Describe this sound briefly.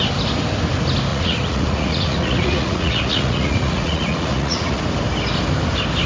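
Boeing 767 airliner passing high overhead: a low, steady jet rumble.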